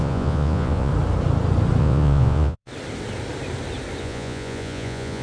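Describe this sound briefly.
Young chickens peeping in short, scattered chirps over a steady outdoor hiss.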